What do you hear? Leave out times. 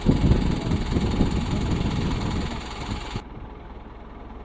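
Diesel engine of a dual-mode rail/road minibus idling during its changeover from rail to road mode, with an uneven low rumble.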